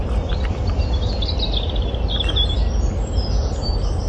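Lakeside ambience: small birds chirping faintly in short high calls, mostly in the first two-thirds, over a steady low rumble.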